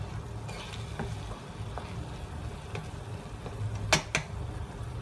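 Chicken in onion paste sizzling in a steel kadhai as a spatula stirs and scrapes through it; the paste is frying in oil that has separated out, the sign the masala is fully fried. About three and a half seconds in, two sharp knocks, likely the spatula striking the pan.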